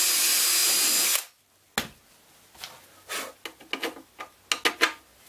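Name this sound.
cordless drill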